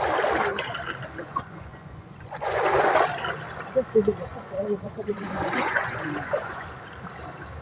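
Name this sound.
sea waves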